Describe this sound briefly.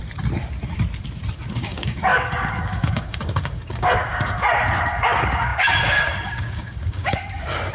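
A dog barking in four bouts of quick, repeated barks over a steady low rumble.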